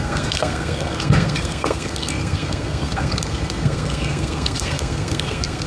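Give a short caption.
Ducklings paddling and dabbling in a shallow tub of water: scattered small splashes and bill taps, with occasional faint peeping, over a steady low hum.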